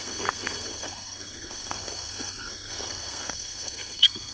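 Night insect chorus, a steady high chirring, with faint rustling of dry leaf litter as a snake and rats move over the ground. One short, sharp sound stands out about four seconds in.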